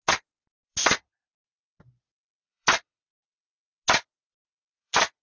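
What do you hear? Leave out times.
Staple gun firing staples through vinyl into a boat seat cushion.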